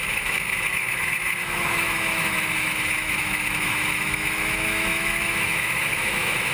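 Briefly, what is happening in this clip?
2007 Honda CBR600RR's inline-four engine at racing speed under a steady rush of wind, heard from a camera mounted on the bike. The engine's pitch rises and falls with throttle and gear changes through the corners.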